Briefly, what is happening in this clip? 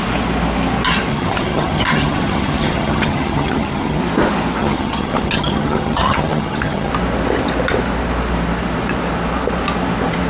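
Metal chopsticks and spoon clicking against a soup bowl while eating: a dozen or so scattered light taps over a low steady room hum.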